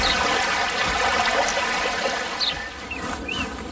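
Shallow stream trickling, slowly fading down, with a few faint short bird chirps.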